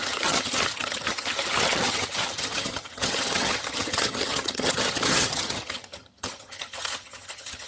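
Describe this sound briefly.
Thin plastic packaging crinkling and rustling as a plastic-wrapped bundle of diamond-painting drill bags is handled and unwrapped.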